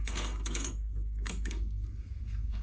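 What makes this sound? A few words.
workshop tools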